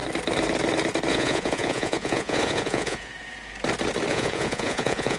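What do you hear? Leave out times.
Sharp CE-1600P four-colour pen plotter printer drawing out a BASIC program listing: a dense, steady stream of fast ticking and whirring from its pen and paper-feed motors, broken by three brief lulls between lines.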